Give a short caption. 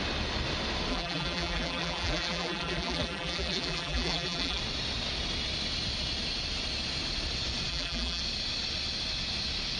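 Grain pouring from a hopper-bottom trailer's open gates onto a belt unloader's grate.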